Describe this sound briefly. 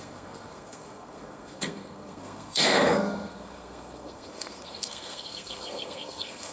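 A steel flat bar scraping and knocking as it is slid and positioned across a steel plate.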